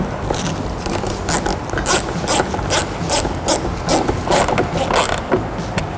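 Hand socket ratchet with an extension clicking in quick, uneven runs of strokes as it drives door-panel screws in.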